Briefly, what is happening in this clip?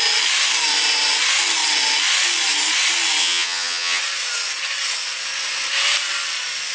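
Angle grinder with a thin cut-off disc cutting through a rusty steel saw blade: a steady, hissing metal grind over the motor's whine, which wavers in pitch as the disc is worked along the cut.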